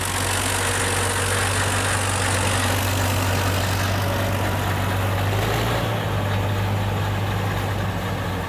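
Six-cylinder turbo diesel engine of a 1988 Oshkosh WT2206 dump truck running steadily, its tone shifting slightly about five and a half seconds in.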